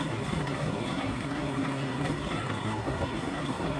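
A steady low hum with a faint flutter, unchanging throughout.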